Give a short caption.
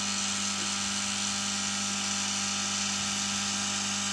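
Aquarium pump giving a steady low electric hum with a hiss above it.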